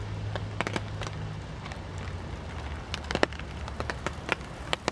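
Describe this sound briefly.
Heavy typhoon rain falling in a forest: a steady hiss of rain with frequent sharp taps of large drops landing close by, clustered most thickly at a few moments.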